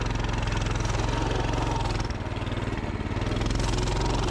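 Pit bike engine running at low revs while the bike is ridden through deep snow; the note eases slightly a little over two seconds in, then picks up again.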